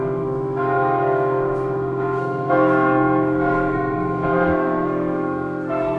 Salengro - Marietton, Lyon, France - Bells of Eglise de l'Annonciation
Sunday, The church bells ringing. I listening by my windows.
10 December 2012